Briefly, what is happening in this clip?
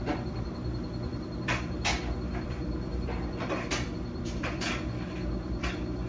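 Laundry machine running: a steady motor hum with irregular clicks and knocks from inside the drum.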